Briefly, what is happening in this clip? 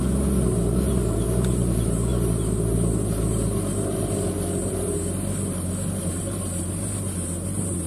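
Old Toyota dump truck loaded with rock.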